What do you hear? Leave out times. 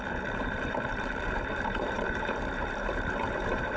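Cyclocross bike's rear wheel rolling over rough grass and dirt, heard close up from a frame-mounted camera: steady tyre and frame rattle with the rear hub's freehub ticking as the rider coasts, and a few knocks over bumps.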